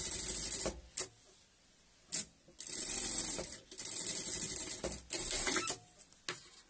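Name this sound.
sewing machine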